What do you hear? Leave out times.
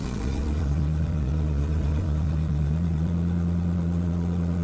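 Volvo Penta sterndrive boat engine idling steadily.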